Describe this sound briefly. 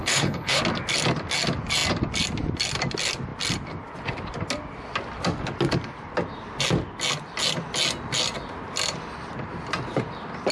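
Ratchet wrench with a 7 mm hex bit clicking as it winds out a rear brake caliper slide bolt.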